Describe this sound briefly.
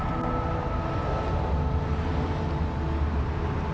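Steady road traffic on a busy street, cars going by in a continuous deep rumble that swells a couple of times.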